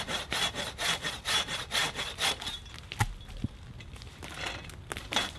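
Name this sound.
hand saw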